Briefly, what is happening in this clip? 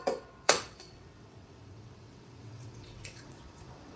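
Eggs tapped and cracked on the rim of a stainless steel mixing bowl.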